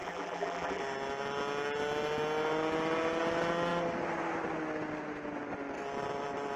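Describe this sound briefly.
TKM 100cc two-stroke kart engine at racing speed, heard on board.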